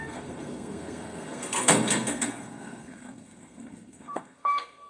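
Lift's sliding doors moving, with a clattering rush about two seconds in. Near the end a floor button on the lift's panel is pressed: two clicks, each followed by a short beep.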